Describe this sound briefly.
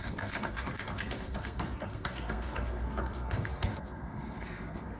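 Hands pressing and patting ma'moul dough flat into a metal baking tray.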